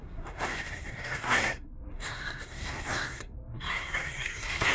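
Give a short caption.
Plastic spatula scraping and crumbling pressed eyeshadow powder in its palette pans, a dense fine scratching.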